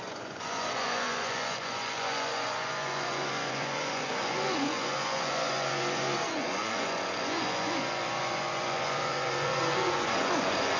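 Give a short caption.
Gasoline chainsaw engine running hard and revving, its pitch repeatedly dropping and climbing again.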